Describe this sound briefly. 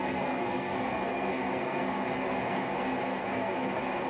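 Milling machine running steadily, its cutter milling a hemispherical socket into steel while the rotary table turns the work; a constant machine hum with several steady tones over cutting noise.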